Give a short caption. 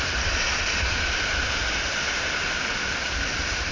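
Whitewater rapids rushing and splashing around an inflatable raft.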